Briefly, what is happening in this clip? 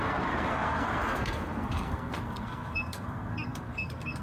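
Storage-facility gate keypad beeping as a code is punched in: about a dozen short high beeps.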